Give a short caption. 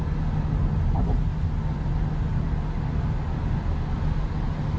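Steady cabin noise of a Toyota car cruising at highway speed: a low engine and road drone with tyre hiss.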